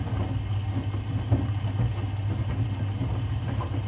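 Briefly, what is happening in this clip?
Front-loading washing machine running a wash cycle: a steady motor hum, with water sloshing and faint knocks as the drum tumbles the wet laundry.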